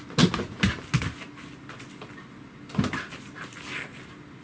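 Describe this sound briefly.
A few short thumps and scuffles of a kitten jumping onto and scampering about a plastic pet carrier while playing with a corgi.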